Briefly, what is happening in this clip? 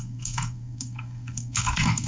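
Typing on a computer keyboard.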